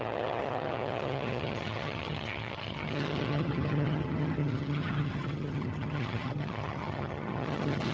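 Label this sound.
explosion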